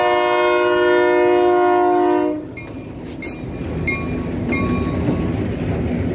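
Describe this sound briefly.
Diesel locomotive air horn sounding a long blast, a short blast and a long blast.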